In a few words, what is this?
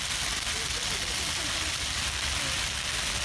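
food sizzling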